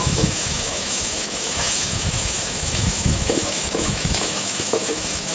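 Chopped onions and ginger-garlic paste frying in oil with a steady sizzle, as a wooden spatula stirs and scrapes them around a nonstick pot.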